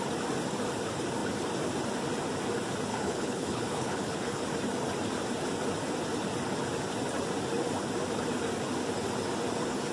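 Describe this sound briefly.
Creek water running over rocks: a steady rush with no change in level.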